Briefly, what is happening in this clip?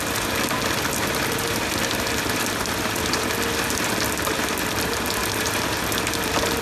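Steady rain falling into shallow standing floodwater and onto wet ground: an even hiss made of countless small drop impacts.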